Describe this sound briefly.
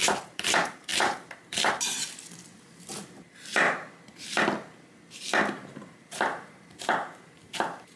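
Chef's knife chopping food on a wooden cutting board.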